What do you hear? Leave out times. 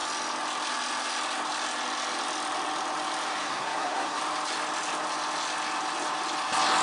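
Homemade disc-type branch chipper running with a steady machine hum.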